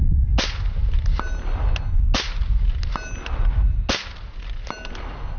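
Three suppressed 5.56 shots from a Mk12-style rifle with an 18-inch barrel, a little under two seconds apart. Each is answered just under a second later by the ringing ding of the bullet hitting a steel target downrange.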